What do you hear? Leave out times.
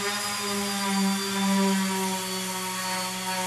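Electric random orbital sander running against a wooden box: a steady motor whine whose pitch wavers slightly as it is pressed and moved over the wood.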